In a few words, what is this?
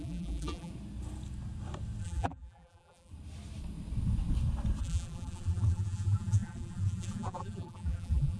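motor hum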